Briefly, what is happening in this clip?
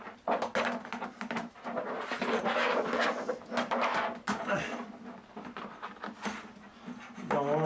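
A flexible translucent plastic sheet being bent and handled against an aluminium tube frame, making rustling and scraping with a run of sharp clicks and knocks.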